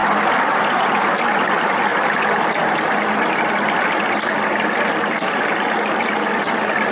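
Steady rushing trickle of flowing creek water, with about six short high chirps spaced a second or so apart.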